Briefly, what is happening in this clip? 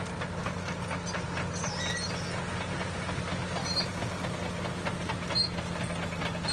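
Caterpillar D6T crawler dozer's diesel engine running steadily under load while it pushes over scrub trees.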